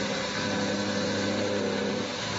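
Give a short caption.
Jet JTM-830 CNC vertical milling machine running.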